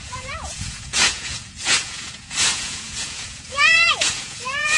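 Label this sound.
child voice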